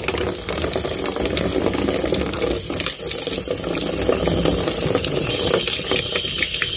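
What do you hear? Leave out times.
Water heater drain spigot running open, a steady thin stream of water splashing into a plastic tub that already holds water. The valve is passing water despite the calcium sediment in the tank.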